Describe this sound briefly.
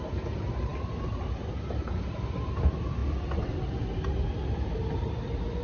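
Steady low rumble under faint electric whines that rise slowly in pitch, typical of a Sydney Metro train accelerating away from the station platform.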